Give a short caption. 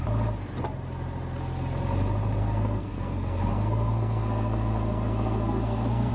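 JCB backhoe loader's diesel engine running under working load as the front loader shifts soil, its note stepping up and down as the throttle and load change.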